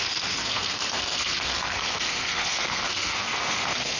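Steady light rain falling on wet concrete and puddles, an even hiss of many small drops.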